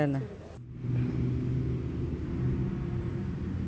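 A woman's speech breaks off, then outdoor traffic is heard: the steady low rumble of a motor vehicle engine running close by, with a faint thin high whine over it.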